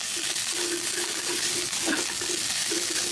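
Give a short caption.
Sliced onion, broccoli and bell pepper sizzling in a little oil in a hot stainless-steel frying pan, with a few light clicks of chopsticks against the pan as the vegetables are turned.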